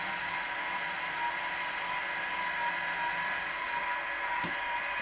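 Milling machine spindle running steadily while a small drill bit cuts into a brass bracket, with one short low knock about three-quarters of the way through.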